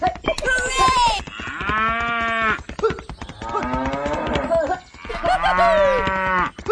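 Cattle mooing, a series of long drawn-out calls one after another.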